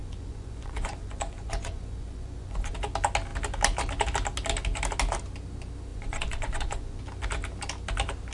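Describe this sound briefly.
Computer keyboard typing.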